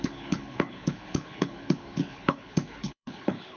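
Wooden pestle pounding chili in a wooden mortar: steady, regular knocks about three to four a second, with a brief gap about three seconds in.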